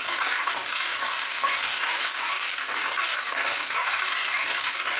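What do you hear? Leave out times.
Chicken dumplings deep-frying in hot oil: a steady, dense sizzle and crackle of bubbling oil.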